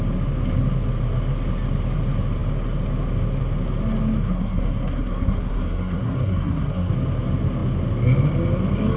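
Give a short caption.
Four-wheel-drive truck engines running and revving as they drive off-road.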